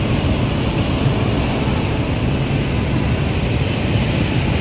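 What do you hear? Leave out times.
Steady traffic noise from a busy city intersection: motor scooter, car and bus engines running together with a constant low hum and no single standout event.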